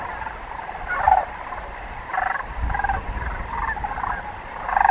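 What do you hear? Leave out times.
A large flock of sandhill cranes calling together.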